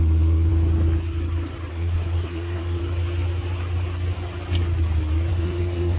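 Nissan four-stroke outboard motor running steadily under way, with a steady hum and wind buffeting the microphone.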